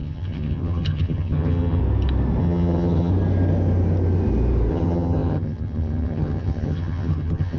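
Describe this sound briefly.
Bicycle ride heard through a handlebar-mounted GoPro: light rattles and clicks from the bike.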